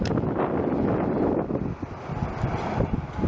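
Strong gusty wind buffeting the microphone.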